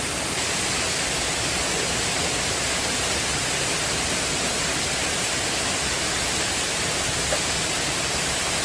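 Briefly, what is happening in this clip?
Steady, even rushing noise with no distinct events, broken by three brief drops to silence where the recording cuts.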